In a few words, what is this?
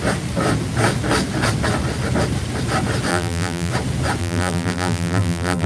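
paintbrush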